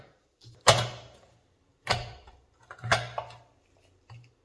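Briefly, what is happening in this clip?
Irregular clicks, taps and knocks of hand tools and small metal parts being handled, some with a short ring.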